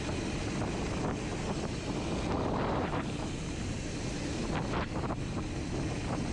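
Wind buffeting the microphone of a mountain biker's camera, over the rolling rumble of knobby tyres on a dirt trail, with a few brief rattles and knocks from the bike over bumps.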